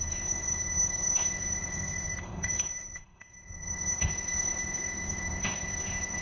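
Multimeter continuity beeper sounding a steady high tone while the probes touch points on an amplifier circuit board. The tone breaks off for about a second around three seconds in, then sounds again. It marks a low-resistance path between the probed points, as he tracks down a short.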